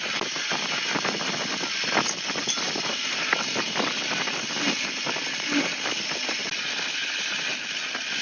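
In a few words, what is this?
wood lathe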